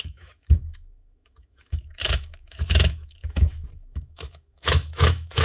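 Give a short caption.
Cordless drill-driver running in short bursts to back out the gear-head screws of a Makita cordless angle grinder, with knocks of the tool against the bench.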